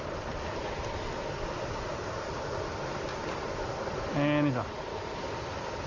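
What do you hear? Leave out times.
Steady rushing of a small waterfall cascading into a rock plunge pool on a mountain brook.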